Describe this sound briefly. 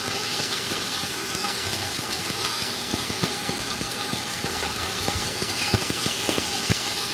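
Sliced onions sizzling faintly in oil in a stainless steel pot over a medium gas flame, a gentle sauté with scattered small pops as they soften toward translucent.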